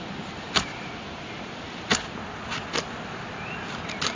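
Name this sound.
saw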